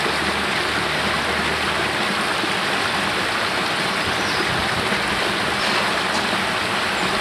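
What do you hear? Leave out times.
Small spring-fed waterfall pouring out of a cave mouth and splashing over rocks into a pool: a steady, unbroken rush of water.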